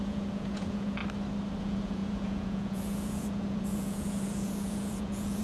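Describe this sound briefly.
Aerosol spray paint can hissing in long bursts with brief pauses, over a steady low hum.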